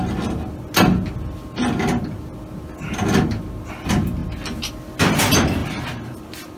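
Scattered light knocks, scrapes and rustling of hands and tools working on furnace gas fittings.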